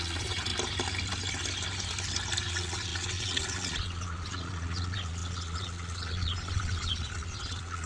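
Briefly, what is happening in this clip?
Water pouring steadily from a pond waterfall spillway and splashing into the pond, over a low steady hum.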